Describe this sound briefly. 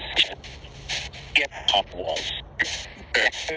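Spirit box sweeping through radio stations.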